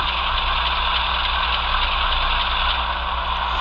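Sound decoder in an HO-scale model diesel locomotive playing a steady diesel engine drone through the model's small speaker as the locomotive runs in reverse, thin and lacking low end.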